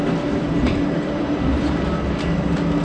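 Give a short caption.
Steady mechanical hum with a low drone and a few fainter higher tones over a rushing noise, with a few faint steps on gritty concrete stairs.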